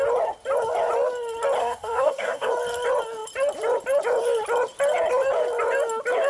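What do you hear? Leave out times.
A pack of beagles baying, several voices overlapping in a near-continuous chorus of drawn-out bawls: hounds giving tongue as they work a rabbit's scent trail.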